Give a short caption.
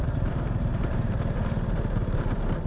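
Motorcycle engine running steadily, heard from the bike as it rides along, with road and wind rush.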